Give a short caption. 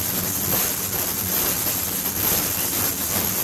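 Ultrasonic tank running, its water cavitating and churning: a steady, dense hiss with a thin high whine above it and a low buzzing hum beneath.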